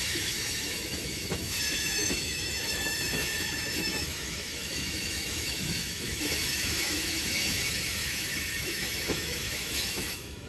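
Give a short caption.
Freight cars rolling along rail over a steady low rumble, their steel wheels squealing in high, shifting tones against the rails. The squeal comes and goes.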